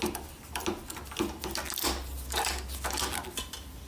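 Metal handlebar lever and its cable on an old Riga 12 moped being squeezed and worked by hand, giving a string of irregular clicks and rattles, the loudest about two seconds in.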